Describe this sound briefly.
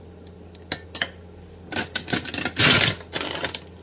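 A metal spoon scrapes yogurt from a plastic cup and clinks against a glass dessert bowl in short clusters of small clicks.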